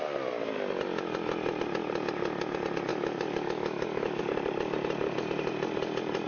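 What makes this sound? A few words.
chainsaw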